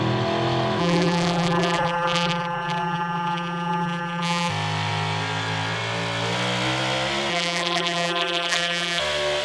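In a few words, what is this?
truck engine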